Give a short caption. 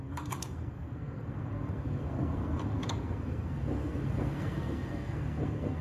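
Steel 14 mm spanner clinking and clicking against the nuts of a diesel engine's fuel injector fittings as they are tightened hard, sharp metal clicks coming at irregular moments, over a low steady hum.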